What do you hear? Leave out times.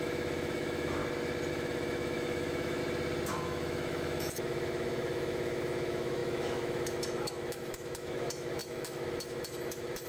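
A steady mechanical hum runs under the work, broken by a few sharp metallic knocks.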